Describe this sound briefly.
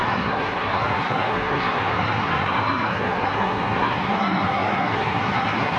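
Diesel work train crossing a steel bridge: a steady rumble with a low engine hum under it.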